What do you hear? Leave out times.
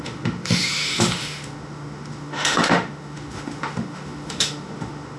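Small hand tools prying and picking at a phone's metal-and-plastic body: an irregular run of sharp clicks, snaps and scrapes.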